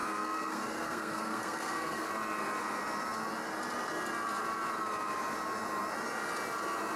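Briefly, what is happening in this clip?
Electrolux Epic Series 6500 SR canister vacuum running with its power nozzle on carpet: a steady high-pitched whine from the motor.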